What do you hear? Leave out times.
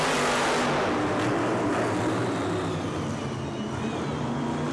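Monster truck engine idling with a deep, steady rumble.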